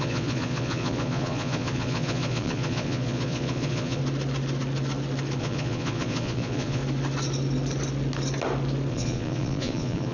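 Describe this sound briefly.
Pork chops sizzling faintly on a flat grill, a fine steady crackle over a low hum.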